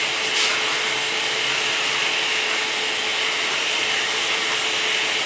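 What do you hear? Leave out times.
Steady whooshing background noise with a faint steady hum, broken by a few brief soft clicks.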